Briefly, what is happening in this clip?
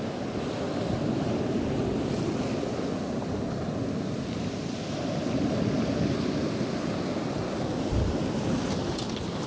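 Sea surf breaking and washing in over a pebble-and-boulder beach.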